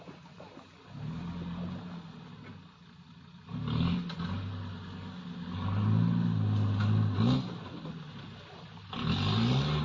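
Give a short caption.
Off-road Jeep's engine revving up and down in repeated bursts as it crawls through a deep, tilting rut.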